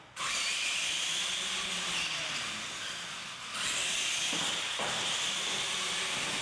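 Two electric R/C monster trucks launching off the start line together, their motors, gearboxes and tyres on concrete making a loud, steady hiss that starts suddenly and swells again about four seconds in. Two knocks about half a second apart come just after the swell.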